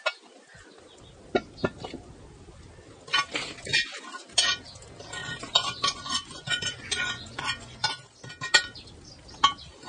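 Metal lid-lifter hook clinking and scraping against a cast-iron camp oven's lid, with iron-on-iron knocks and ringing clinks as the coal-covered lid is worked loose and lifted off. The knocks come singly at first, then thicker through the middle.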